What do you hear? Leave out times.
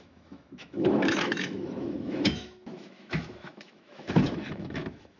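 Handling noise from a portable fridge being set onto a metal pull-out fridge slide and strapped down: knocks, scrapes and clatter.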